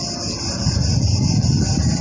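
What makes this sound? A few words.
cicada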